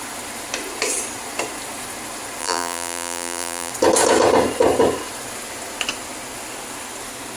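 Wooden spatula stirring ground pork and onion in a nonstick frying pan: scattered light knocks and scrapes against the pan, with the loudest run of scraping knocks about three and a half to four and a half seconds in, then a couple of small clicks.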